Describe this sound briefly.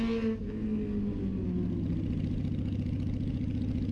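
Cruiser motorcycle engine running steadily under way, heard from the rider's seat.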